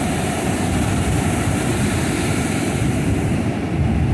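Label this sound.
ocean surf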